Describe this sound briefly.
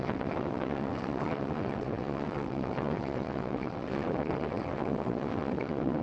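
Open UTV driving off-road: steady engine and tyre rumble under heavy wind buffeting on the microphone.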